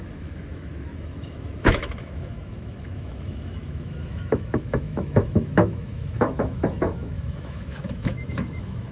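Car door handled with one sharp thud about one and a half seconds in, then a quick run of a dozen or so clicks and knocks around the middle. Faint short beeps come about once a second near the end, over a steady low rumble.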